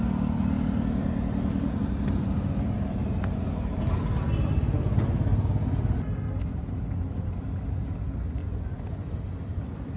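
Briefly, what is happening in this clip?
Street traffic: a motor vehicle's engine hum swells and fades.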